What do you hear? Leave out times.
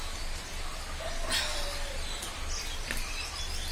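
Small birds chirping in the background.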